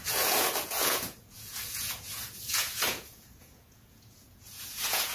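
Plastic packing wrap crinkling and rustling in several short bursts as a wrapped bicycle fork is handled, with a quiet pause in the middle.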